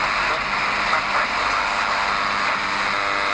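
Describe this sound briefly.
DEGEN DE1103 shortwave receiver in SSB mode being tuned up through about 3.7 to 4.0 MHz, putting out a steady hiss of static and buzzing noise with faint steady tones. The buzz is the unexplained interference the listener finds across the whole 3 to 12 MHz span.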